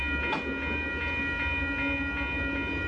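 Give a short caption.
A level-crossing warning bell rings steadily and rapidly as an exo commuter train of bilevel coaches approaches.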